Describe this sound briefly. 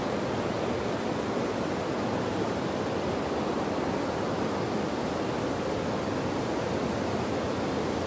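Steady, unbroken rush of a fast, swollen muddy river in flood, a dense roar of water with no change in level.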